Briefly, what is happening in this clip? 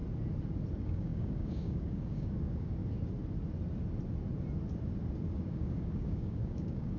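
Steady cabin noise of a Boeing 777-200 in flight: an even, low rumble, with a few faint clicks.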